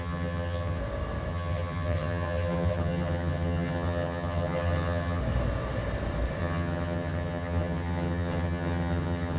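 Amtrak passenger train running at speed, heard from inside the coach: a steady low rumble of the wheels on the rails, with a faint steady tone held above it.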